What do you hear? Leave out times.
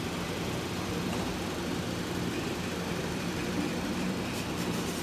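Automatic belt polishing machine running: its electric motor hums steadily while the abrasive belt head grinds against a steel dish head, with a steady hiss of abrasive on metal.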